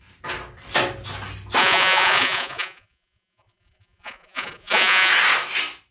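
Two hissing blasts of about a second each, a spray or jet of air used to clean transfer case parts, with a few light clicks and knocks of metal parts before and between them.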